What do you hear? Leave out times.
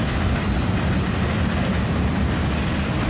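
CSX freight cars rolling past at steady speed, a continuous rolling noise with the wheels clicking over rail joints.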